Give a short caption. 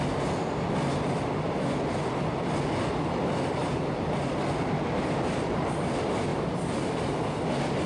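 Long container freight trains passing at speed: a steady, loud rumble of wagons with the wheels clacking repeatedly over the rail joints.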